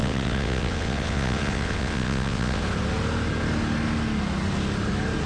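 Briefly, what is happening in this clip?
ATV engine running under load while riding through wet sand and mud, its pitch wavering up and down with the throttle.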